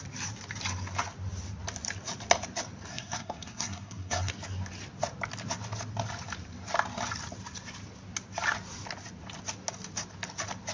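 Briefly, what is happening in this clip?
Hands stretching, kneading and pressing sticky clear slime mixed with eyeshadow, making irregular wet clicks, crackles and squelches. A few sharper pops stand out.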